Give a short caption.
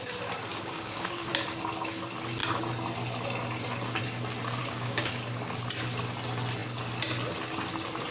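Metal spatula scraping and knocking against an aluminium cooking pot as a thick jackfruit stew is turned over.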